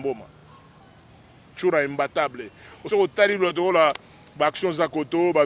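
A man talking in short bursts with pauses between them, over a steady high-pitched chirring of crickets.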